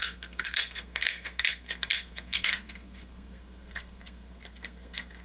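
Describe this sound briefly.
Seafood shells being cracked and snapped apart by hand.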